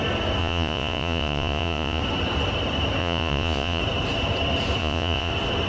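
DART 8100-class electric commuter train standing at the platform with its doors open. It gives off a steady low rumble with a steady high-pitched whine over it.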